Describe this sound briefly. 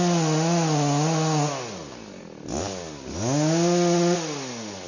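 Dolmar 7900 two-stroke chainsaw revved up and down repeatedly.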